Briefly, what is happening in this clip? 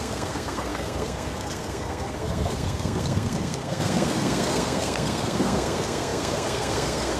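Steady rushing and trickling of water from a passing container ship's bow wave and wash.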